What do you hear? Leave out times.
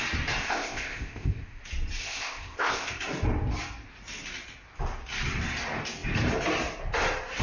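Steel drywall knife scraping and spreading joint compound along a ceiling joint in repeated strokes, with many short clicks and taps between them.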